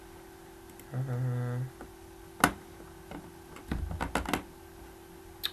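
Computer mouse and keyboard clicks: one sharp click near the middle, a quick cluster of clicks about three and a half seconds in, and a last click near the end, over a faint steady hum.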